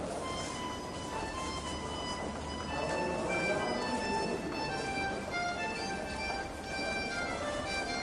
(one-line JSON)
{"title": "Levent metro station, a week of transit, monday morning - Levent metro station, a week of transit, tuesday morning", "date": "2010-09-28 09:40:00", "description": "The ephemeral is even less lasting in the city. But it shows up more often.", "latitude": "41.08", "longitude": "29.01", "altitude": "143", "timezone": "Europe/Berlin"}